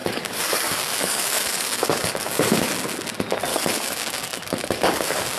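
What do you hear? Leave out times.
Consumer firework batteries firing continuously: a dense run of launch shots, pops and crackling bursts.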